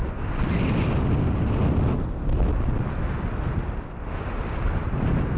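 Strong wind buffeting the microphone: a loud, low rushing noise that rises and falls with the gusts.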